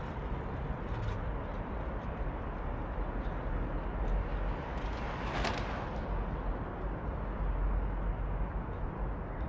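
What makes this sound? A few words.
traffic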